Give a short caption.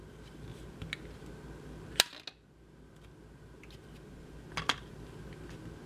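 Plastic clicks and clacks from a toy mini bowling game: a hand-worked launcher flicks a small plastic disc down a cardboard lane at plastic pins. About a dozen sharp clicks come at irregular intervals over a faint steady hum.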